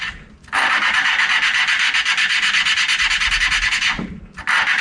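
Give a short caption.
Tecumseh snowblower engine's exhaust valve being lapped against its seat with valve grinding compound, the suction-cup lapper spun rapidly back and forth between the palms.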